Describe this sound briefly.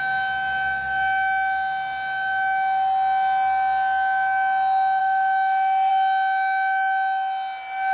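Federal Signal 2001-SRN rotating electromechanical warning siren sounding a steady single-tone alert signal for a test, swelling and fading as the horn turns.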